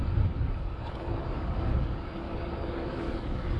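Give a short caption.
Wind rumbling on the microphone of a camera mounted on a moving bicycle, along with road noise.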